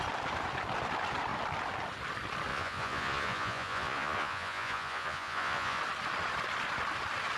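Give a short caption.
Steady rush of wind and road noise from a vehicle moving at highway speed.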